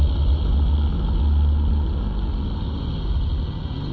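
A loud, steady low rumble, with little above it.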